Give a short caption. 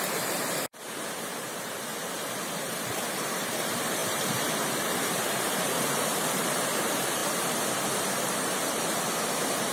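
The Guadalquivir river in flood, brown water rushing steadily past the bank.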